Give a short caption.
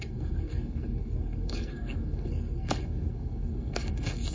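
Baseball trading cards being shuffled and slid against one another in the hands: faint scrapes and soft ticks over a low steady hum.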